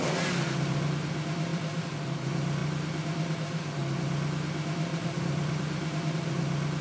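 A motor vehicle's engine starts abruptly with a brief loud burst, then settles into a steady idle.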